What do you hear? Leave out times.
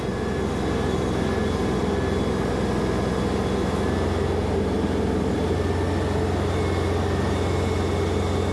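LS MT342 tractor's three-cylinder diesel engine running loud and steady while the front loader's hydraulics strain against a full IBC water tote on pallet forks, about 2,775 lb, which it cannot lift.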